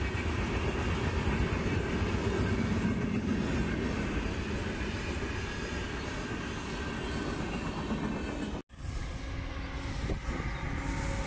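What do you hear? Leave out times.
Indian Railways passenger coaches passing close by, their wheels rumbling steadily on the rails.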